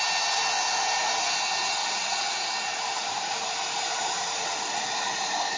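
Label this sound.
router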